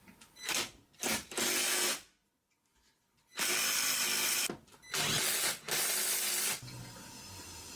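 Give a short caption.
PowerPlus 20 V cordless impact wrench hammering in bursts as it tightens the clutch drum nut on a GY6 scooter engine.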